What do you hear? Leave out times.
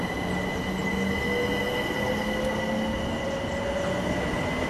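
London Overground Class 378 Electrostar electric train pulling out and accelerating.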